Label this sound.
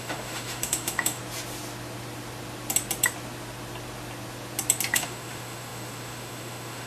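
button clicks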